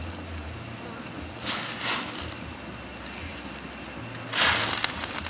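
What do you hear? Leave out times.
Chicken and giblets dropped and pressed into a wok of hot broth: three short splashes.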